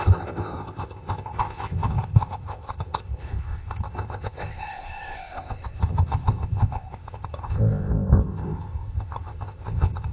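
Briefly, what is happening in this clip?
A flock of silkie chickens clucking busily while they feed.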